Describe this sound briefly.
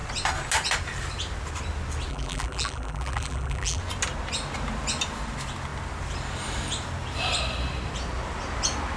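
Hands handling a metal hard-drive caddy and its screws: scattered clicks, taps and rattles.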